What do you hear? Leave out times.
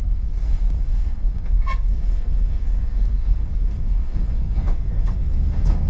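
Class 117 diesel multiple unit under way, heard from inside the driving cab: a steady low rumble of engines and wheels on the rails, with scattered light clicks.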